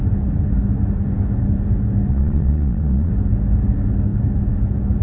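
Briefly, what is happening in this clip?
Steady low rumble with a constant hum underneath, the onboard machinery noise of a container ship under way, unchanging throughout.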